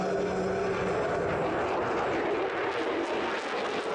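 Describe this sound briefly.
F-16 Fighting Falcon jet fighter flying a display, its jet engine a loud, steady rumble.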